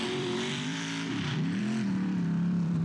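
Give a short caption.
Mega mud truck's engine revving hard, its pitch climbing and dropping over and over as the throttle is stabbed on and off while the truck crosses the dirt obstacles.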